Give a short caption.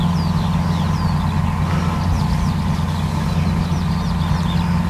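New Holland TM165 tractor's six-cylinder diesel engine running steadily under load while pulling a seed drill through the soil during sowing. Birds chirp over it, in quick runs of short calls.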